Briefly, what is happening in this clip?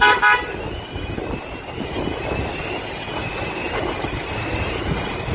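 Steady sandstorm wind blowing.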